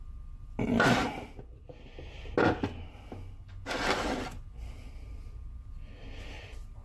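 Metal tools and parts handled and set down on a wooden board: a heavy knock about a second in, a sharp clack a moment later, and a longer scraping knock at about four seconds, then quieter handling of the steel lead screw and its epoxy-repaired nut.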